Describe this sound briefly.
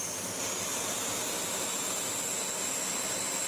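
The twin General Electric CJ610 turbojets of a replica Messerschmitt Me 262 running on the ground.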